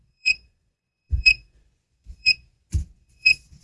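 Carbon dioxide meter's alarm beeping, four short high beeps one second apart, with a few soft low bumps between them. The alarm signals a carbon dioxide reading above its danger threshold, over 6,000 ppm, from the air trapped inside an N95 mask.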